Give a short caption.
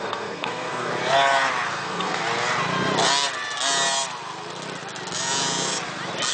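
Motocross dirt bike engines revving up and dropping off as riders race over the jumps, with people's voices over them.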